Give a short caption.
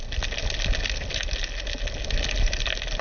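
Underwater sound picked up by a GoPro in its housing while snorkeling over a reef: a steady crackling hiss of water.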